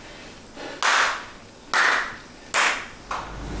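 Three slow handclaps, a little under a second apart, each sharp and ringing briefly in the room: a slow, mocking applause.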